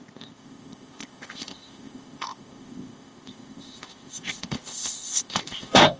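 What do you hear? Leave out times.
Gloved hands handle a trading card and a clear plastic card holder, making soft rustles and small clicks.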